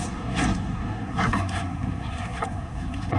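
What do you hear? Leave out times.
Scattered light clicks, knocks and rubbing of plastic and rubber engine-bay parts being handled, as a gloved hand works the rubber air intake duct loose.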